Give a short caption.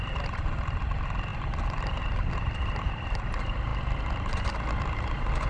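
Motorcycle engine running steadily while riding a rough, rutted dirt road, with scattered knocks and rattles from the bumps.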